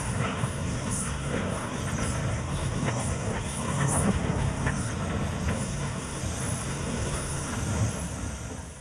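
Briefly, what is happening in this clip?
Narrow-gauge forest steam train running past, with steam hissing over a steady rumble.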